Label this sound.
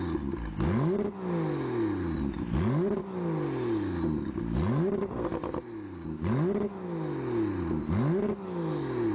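car exhaust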